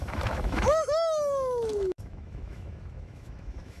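A sea wave crashing against a concrete breakwater with strong wind buffeting the microphone. A long drawn-out cry follows, sliding down in pitch, and is cut off suddenly about two seconds in, leaving steady wind noise.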